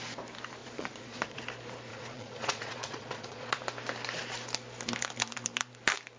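Ground beef frying in a steel pot, with irregular crackling and sharp pops over a steady low hum.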